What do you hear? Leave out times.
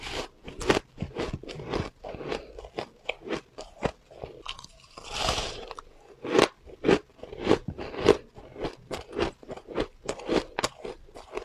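Coloured soft shaved ice being bitten and chewed close to a clip-on microphone: a steady run of rapid crunches, broken by a few longer hissing bursts.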